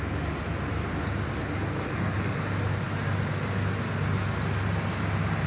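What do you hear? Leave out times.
Steady low drone with an even hiss over it: harbour background noise with an engine-like hum, and no single event standing out.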